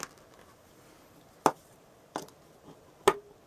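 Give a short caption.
A handful of sharp plastic clicks and knocks, two of them much louder than the rest, as the AC/DC power adapter is handled and plugged in and its DC plug is pushed into the jack of the Lego Technic Hub's power lead.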